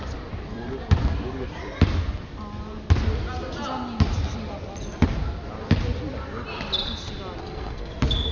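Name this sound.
basketball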